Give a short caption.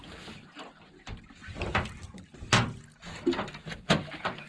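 Irregular knocks and thumps on a small fishing boat, with water splashing, while a hooked fish is brought to the side.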